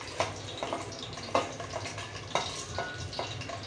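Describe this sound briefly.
Whole spices (bay leaves, cloves, peppercorns, cardamom) sizzling in hot oil in an aluminium pressure cooker, with a slotted spoon clicking and scraping against the pot as they are stirred.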